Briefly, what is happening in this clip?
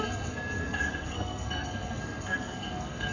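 Temple bells rung over and over for the evening aarti, their ringing tones breaking off and starting again without pause, over the murmur of a large crowd.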